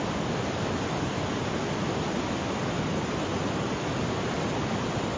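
Whitewater river rapids rushing steadily over rocks, a continuous even roar of water.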